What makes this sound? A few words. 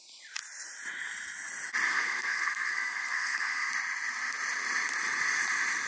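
firework fountain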